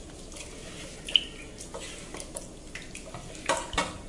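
A hand squeezing and mashing a wet mixture of crushed chillies and garlic in water in a small steel bowl: faint squelching and dripping, with a few short clicks, the sharpest about a second in and near the end.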